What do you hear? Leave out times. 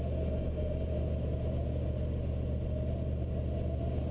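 1983 Chevy C30 pickup with its 6.2-litre diesel V8, driving at a steady speed: engine and road noise heard from inside the cab, holding an even pitch and level throughout.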